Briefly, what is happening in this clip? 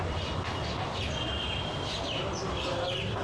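Chalk scratching and tapping on a blackboard as words are written, with small birds chirping in short repeated calls in the background.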